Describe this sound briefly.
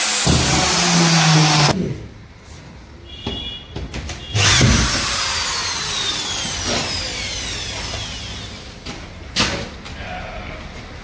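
Electric drill running in two bursts.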